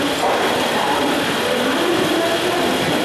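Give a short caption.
Passenger train coaches rolling slowly into a station.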